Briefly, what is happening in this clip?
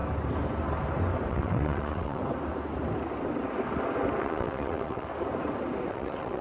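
Busy city street noise: a steady wash of traffic.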